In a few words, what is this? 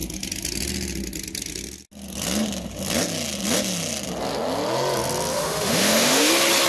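race car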